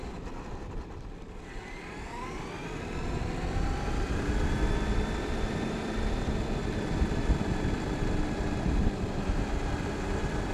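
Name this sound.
RC car motor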